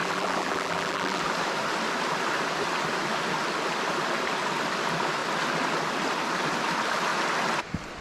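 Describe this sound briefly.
Shallow river running over rocks, a steady rush of water through small riffles.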